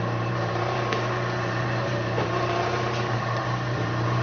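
The industrial electric motor of a 1950s Singer 31-15 sewing machine, just started, running with a steady low hum.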